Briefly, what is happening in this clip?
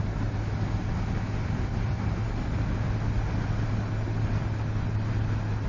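Honda CBR650F's inline-four engine running under way, with wind and road noise.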